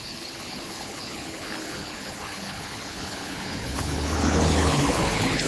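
A car engine running close by, with a low hum that grows louder about three and a half seconds in.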